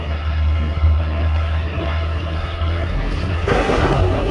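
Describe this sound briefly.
Vehicle driving on a mountain road, a steady low engine and road rumble heard from inside.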